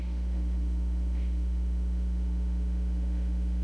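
Steady electrical mains hum, a low drone with a buzzy stack of overtones, swelling a little over the first second and then holding level.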